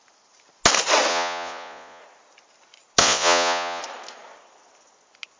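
Two semi-automatic pistol shots about two and a half seconds apart, each a sharp crack followed by a long echo that dies away over a second or two.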